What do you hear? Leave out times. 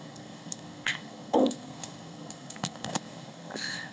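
African grey parrot making a few short clicks and squeaks.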